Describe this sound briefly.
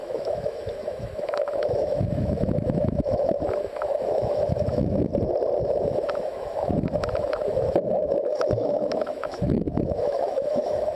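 Underwater ambience recorded through a submerged camera.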